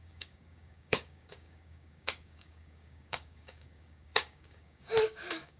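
Slime being squeezed and folded between the hands, making sharp clicking pops: a loud one about every second, with fainter ones between.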